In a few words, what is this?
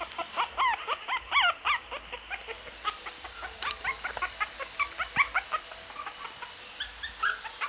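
puppy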